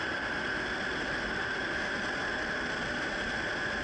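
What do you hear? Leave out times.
Motorcycle riding at road speed, heard as a steady rush of wind noise on the microphone with the engine underneath.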